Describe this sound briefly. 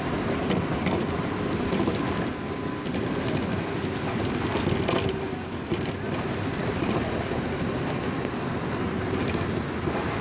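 Steady running noise of a moving vehicle heard from inside: a low rumble with continuous small rattles and knocks, unbroken throughout.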